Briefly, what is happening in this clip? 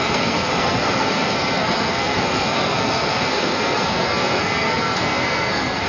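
Vehicle driving across a wooden plank bridge, its tyres running over the loose boards with a steady, rough rumble, heard from inside the cab.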